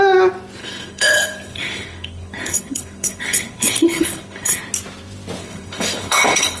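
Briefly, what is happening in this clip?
Metal utensils clinking and scraping against a glass mixing bowl as noodles are tossed in sauce: a run of irregular light clicks.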